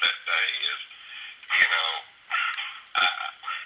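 Speech heard over a telephone line, thin-sounding with the high end cut off, in short phrases with brief pauses.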